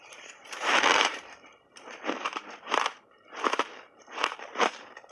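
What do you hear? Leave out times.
A mouthful of pink berry blended shaved ice being chewed.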